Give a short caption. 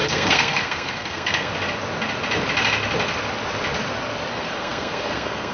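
Interior ride noise of a Scania K310UB city bus.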